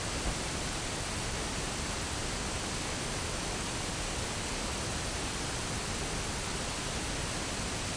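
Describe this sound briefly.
Steady, even hiss of recording noise, bright and unchanging, with no other sound.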